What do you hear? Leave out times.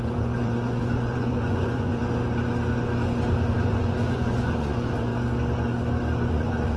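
Electrolux top-loading washing machine in its spin cycle, its drum spinning a pair of sneakers: a steady motor hum with an even drone.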